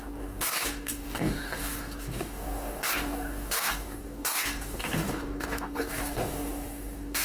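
Freshly sharpened knife blades slicing through a sheet of paper in about half a dozen short, crisp swishes, irregularly spaced. Clean cuts through paper are the test that the edges are properly sharp.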